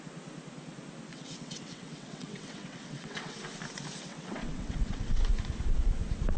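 A large sheet of drawing paper is lifted and handled, giving faint light crackles. About two-thirds of the way in, heavy low thumps and rumble from walking carried on a head-worn camera take over, with a sharp click near the end.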